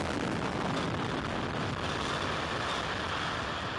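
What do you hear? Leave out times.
Explosive demolition of a multi-storey car park.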